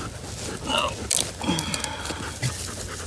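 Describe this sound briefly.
Dog panting close by, with a few sharp snaps as twigs are handled and broken for kindling.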